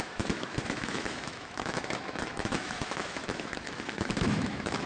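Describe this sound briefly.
Many consumer fireworks and firecrackers going off at once: a dense, irregular barrage of cracks, pops and bangs from rockets bursting overhead and ground fireworks.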